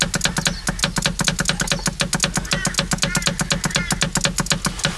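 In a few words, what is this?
fuel pump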